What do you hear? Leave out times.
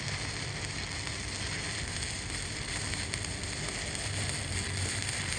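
Stick-welding arc of a 309 stainless-to-carbon electrode running steadily on the hot pass, held tight and short.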